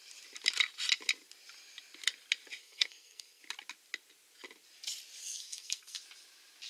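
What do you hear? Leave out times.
Crinkly toy packaging being handled and torn close to the microphone.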